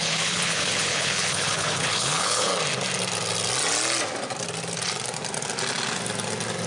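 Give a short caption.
Motor vehicle engines running and revving, their pitch rising and falling again and again over a steady loud roar of several engines at once.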